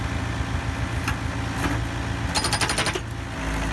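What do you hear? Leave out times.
OSA HB250 250 kg hydraulic breaker on a backhoe hammering concrete rubble with rapid, continuous blows, over the steady running of the backhoe's diesel engine.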